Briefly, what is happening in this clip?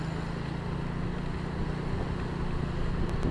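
Motorcycle riding in city traffic: steady engine and road rumble, heavy in the low end.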